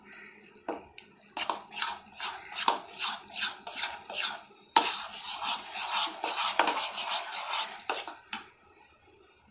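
Metal fork stirring thick flour-and-semolina batter in a bowl: rhythmic scraping and tapping strokes, about three a second, beginning about one and a half seconds in and stopping about a second before the end.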